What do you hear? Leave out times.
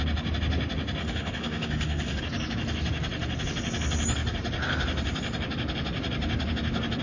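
Small white terrier panting quickly and steadily with its tongue out, winded from a mountain climb.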